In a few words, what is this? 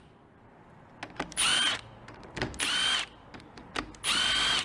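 power driver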